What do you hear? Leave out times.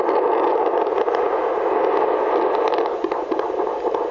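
Handheld fetal doppler's speaker giving a steady loud hiss of static as the probe is held and moved over a pregnant dog's belly in search of puppy heartbeats.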